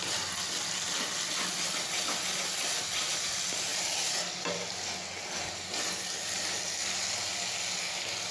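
Wooden spatula stirring and scraping sugar-coated rice around a kadhai, the sugar syrup sizzling as it cooks dry over a medium flame. One sharper knock of the spatula on the pan about halfway through.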